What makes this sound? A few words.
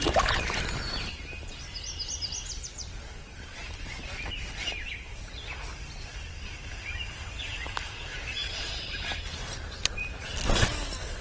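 water splash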